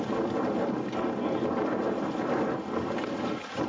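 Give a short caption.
Steady running noise of a fishing boat's engine and water washing along the hull, with the gaffed yellowfin tuna splashing in the churning water against the boat's side.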